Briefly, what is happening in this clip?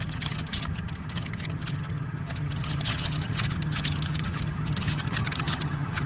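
Thin clear plastic parts bag crinkling and crackling as it is torn and pulled open by hand, a quick run of small crackles throughout.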